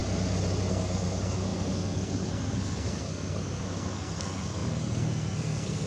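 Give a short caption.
A motor engine running steadily with a low hum that slowly fades away.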